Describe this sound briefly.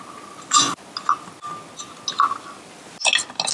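Thin metal wire stays clinking and rattling as they are handled and hooked into holes in the painted steel column of a tin-toy carousel.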